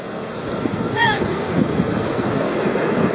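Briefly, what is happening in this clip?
Surf breaking on a sandy beach: a steady rushing that builds slowly, with wind buffeting the phone's microphone.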